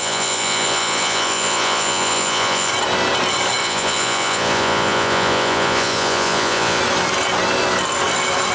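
Pneumatic die grinder running at high speed, grinding the cutting edge of a steel finishing-mower blade to sharpen it. A steady high whine with grinding noise, which changes pitch a little past halfway.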